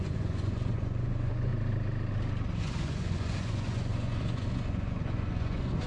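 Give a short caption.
Snowmobile engine running at low speed, a steady low hum.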